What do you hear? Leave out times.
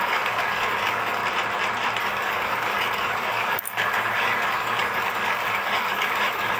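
Milling machine running steadily with a fast, even rattle, its spindle turning an edge finder.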